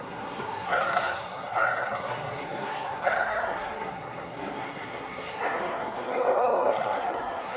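A dog barking in short, high yips, three about a second apart, then a longer run of calls a few seconds later.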